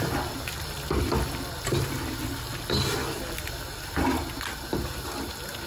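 A spoon stirring chicken pieces through spices in their own watery juices in a pan on high heat: wet, sloshing stirring, with the spoon knocking and scraping against the pan every second or so.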